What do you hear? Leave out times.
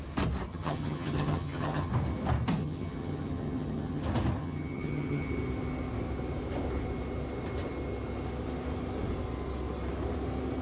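Mack LEU garbage truck's engine running.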